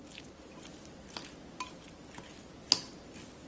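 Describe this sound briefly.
Wooden chopsticks stirring raw minced pork filling in a ceramic bowl.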